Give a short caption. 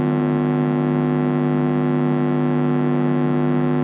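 Steady electrical mains hum, a buzz with many even overtones.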